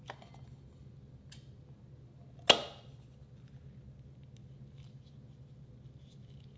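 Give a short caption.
Scissors cutting into a taut, glue-filled latex balloon.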